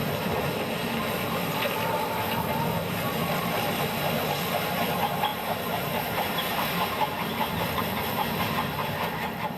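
Loud, steady rushing noise from the projection-mapping show's soundtrack on loudspeakers, easing off slightly near the end.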